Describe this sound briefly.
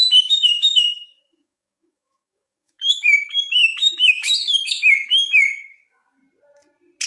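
Caged cucak ijo (green leafbird) singing loudly in repeated phrases of quick whistled and chirping notes, several sliding down in pitch, some phrases opening with a harsh rasping note.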